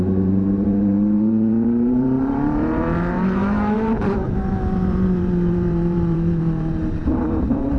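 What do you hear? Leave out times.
Kawasaki ZX-10R's inline-four engine through an SC-Project aftermarket exhaust, accelerating hard through the gears. The pitch climbs and drops sharply at each of several upshifts.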